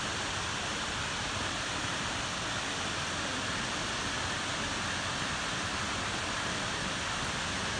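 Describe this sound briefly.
Steady rush of Shiraito Falls' curtain of cascades and the rocky river below them, an even hiss with no break.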